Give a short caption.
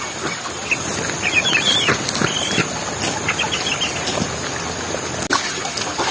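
Chickens clucking and calling faintly as they feed.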